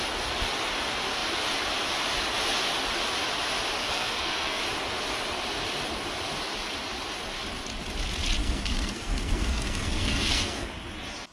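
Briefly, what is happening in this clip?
Thousands of matches in a match-built volcano flaring at once with a loud, steady rushing roar.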